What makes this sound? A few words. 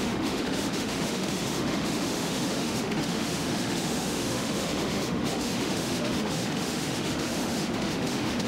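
wind noise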